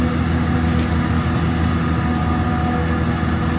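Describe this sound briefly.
Caterpillar 320D L long-reach excavator's diesel engine running steadily under load while it digs and lifts.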